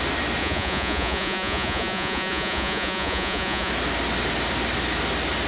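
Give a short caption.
Loud, steady noise of running industrial machinery: an even rush with faint steady whines in it.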